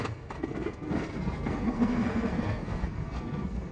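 Running noise of a JR East E233 series 0-numbers electric multiple unit heard from the driver's cab: a steady rumble with a few sharp wheel clicks over the rails.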